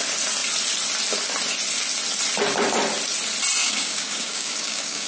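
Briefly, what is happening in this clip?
Sliced onions frying in hot mustard oil in a kadhai.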